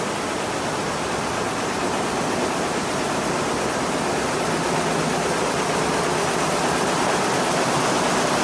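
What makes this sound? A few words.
quilting machine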